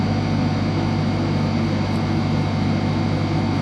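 Steady low hum over a faint even hiss, with no distinct event.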